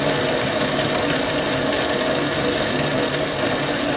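Homemade two-cylinder, double-acting model steam engine running steadily at about the slowest speed it will run, with an even mechanical running sound and hiss.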